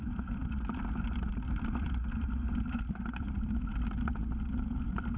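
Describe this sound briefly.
Steady rush of wind and rolling noise on a bike-mounted camera during a mountain-bike descent on a bumpy dirt trail, with many small rattles and knocks from the bike over the rough ground.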